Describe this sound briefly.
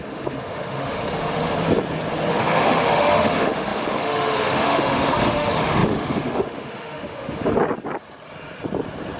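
MAN TGS 24.440 truck tractor's 12.4-litre diesel engine running as the truck is driven at low speed.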